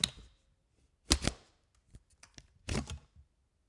Sound effects > Objects / House appliances
250726 - Vacuum cleaner - Philips PowerPro 7000 series - handle and tube sound
7000, aspirateur, FR-AV2, Hypercardioid, Powerpro-7000-series, Sennheiser, Single-mic-mono, Vacum, vacuum-cleaner